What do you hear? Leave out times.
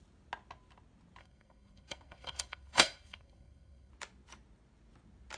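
Plastic clicks and light knocks of a Makita TD001G cordless impact driver being handled: buttons and trigger pressed and the battery pack fitted to it.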